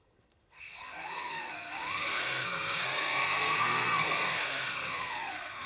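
Homemade optical engine-sound generator imitating a Subaru EJ20 flat-four with equal-length exhaust: laser-read spinning cardboard discs drive a speaker that rings a can for a metallic tone. It starts about a second in and is revved up and down, two short blips and then a longer rise peaking about four seconds in, before falling back to a steady idle near the end.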